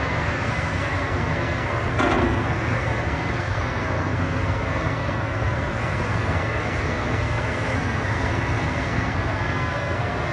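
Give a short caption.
Diesel engines of crawler bulldozers running steadily under load as they push dirt.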